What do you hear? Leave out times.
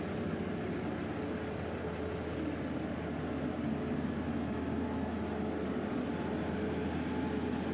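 Heavy diesel machinery of a concrete pour, a concrete pump truck and a ready-mix mixer truck, running steadily with a constant hum.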